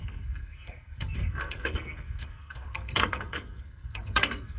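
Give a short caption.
Metal combination wrench turning a bolt into a wheel-bearing flange and hub adapter, giving irregular metallic clicks and scrapes as it is moved and reset on the bolt head, stroke after stroke.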